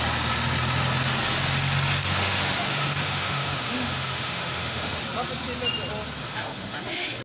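Jeepney's diesel engine running as it moves along the road. It is loudest about one and a half seconds in and fades as the vehicle moves off, with voices coming up near the end.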